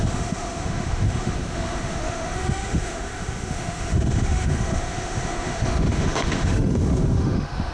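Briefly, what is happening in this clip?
Quadcopter drone hovering, its propellers giving a steady whine of several pitches that wavers slightly, over a gusty rumble of wind on the microphone.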